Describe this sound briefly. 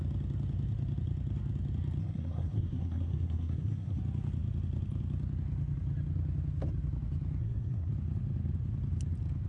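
Polaris RZR side-by-side engine running at low speed while crawling a rocky trail.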